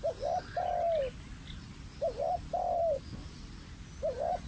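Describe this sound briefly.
Dove cooing.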